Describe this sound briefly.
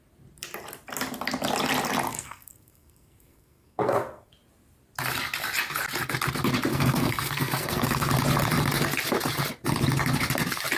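A fork whisking thin liquid batter in a plastic bowl.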